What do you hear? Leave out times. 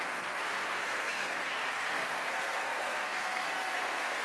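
A large concert-hall audience applauding, a dense, steady wash of many hands clapping that neither swells nor fades.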